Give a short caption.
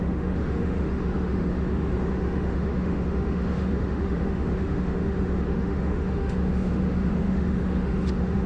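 HEPCO backhoe loader's diesel engine idling steadily with an even low hum.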